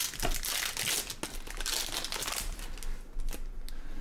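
Topps Bundesliga Chrome trading card pack wrapper crinkling and tearing as it is opened by hand, in several rough rustling bursts that thin out after about three seconds.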